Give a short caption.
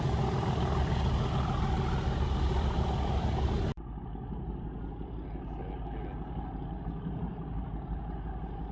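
Class 37 diesel locomotive with its English Electric V12 engine running as it hauls a train of tank wagons close past.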